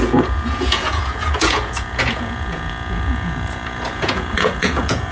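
Handling noise at a 1969 Zenith tube television set: scattered clicks and light knocks, in two clusters, the second a little past halfway, over a faint steady hum.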